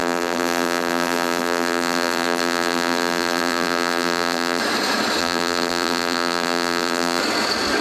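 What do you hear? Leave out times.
Marvel rolling bandsaw running under power feed, its blade steadily cutting through a thick bronze bushing tube: an even, continuous sawing noise with a high-pitched whine.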